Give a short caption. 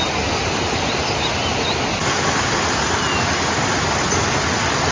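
Steady rushing outdoor ambience with a few faint bird chirps.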